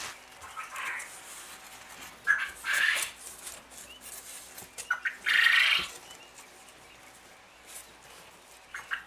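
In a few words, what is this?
foam board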